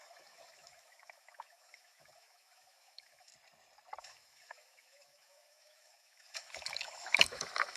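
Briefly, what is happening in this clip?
Water splashing and bubbling around a kayak as it is rolled over and back up, heard from a camera on the deck that goes under the surface.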